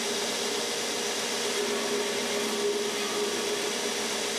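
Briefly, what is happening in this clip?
An angle grinder with a sanding disc grinds a steel sword blade, a hissing grind with a whine that comes and goes.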